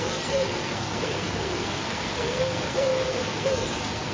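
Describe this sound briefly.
A bird cooing in two phrases of about three low notes each.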